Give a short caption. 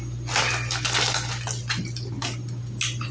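Close-up chewing and wet mouth clicks of a man eating an Italian beef sandwich.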